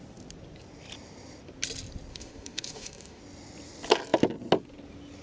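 Metal fishing tackle jingling and clicking as a fish lip-grip tool on a coiled lanyard is handled while unhooking a bass, with a quick run of sharp clicks about four seconds in.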